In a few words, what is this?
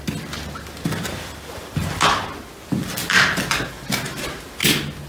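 knocks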